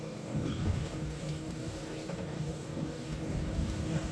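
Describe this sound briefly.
Fishing boat's engine running steadily, a low hum with a constant tone.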